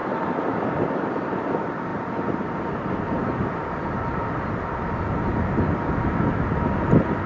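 Jet engines of an Air France Boeing 777-300ER (GE90-115B turbofans) running as the airliner moves along the runway, heard from a distance as a steady rumble with a faint steady whine; a brief knock about seven seconds in.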